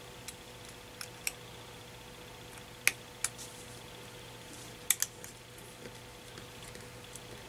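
Small sharp clicks and taps, several in close pairs, as a precision screwdriver and tiny screws are worked on the metal shield inside an iPhone 6. A faint steady hum runs underneath.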